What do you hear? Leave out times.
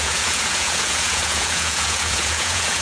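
Running water at a koi pond, a steady trickling rush.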